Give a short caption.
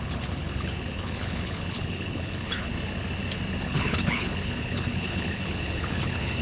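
Engine running steadily with a low hum, with a few faint clicks over it.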